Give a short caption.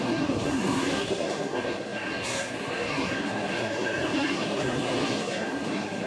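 Loaded double-stack intermodal container cars rolling past close by, with a steady rumble and clatter of wheels on rail.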